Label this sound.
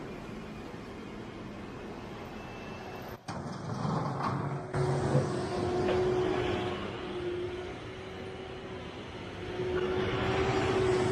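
tractor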